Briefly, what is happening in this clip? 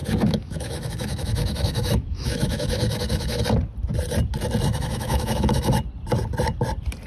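Brake caliper parts being scrubbed clean after a degreaser spray: irregular rubbing and scraping.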